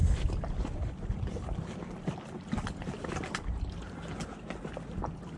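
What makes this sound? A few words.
wind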